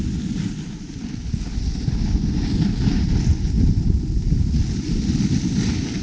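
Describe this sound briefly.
Wind buffeting the microphone of a camera carried downhill at speed.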